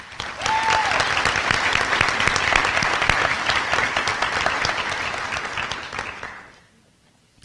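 Audience applauding, with a few sharp, close claps standing out in the middle; the applause dies away about a second before the end.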